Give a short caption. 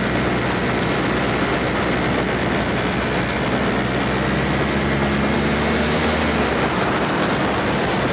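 Paramotor engine running over a steady hiss.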